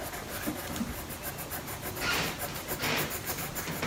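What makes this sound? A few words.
pencil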